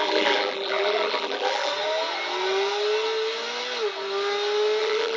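Ferrari sports car engine revving hard as the car accelerates, its pitch climbing, dipping once about three and a half seconds in, then climbing again. It comes from a film soundtrack played on a TV and picked up off the room.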